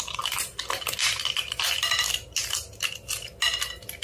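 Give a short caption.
Slime being squished and stretched by hand, making bursts of sticky crackling and popping clicks.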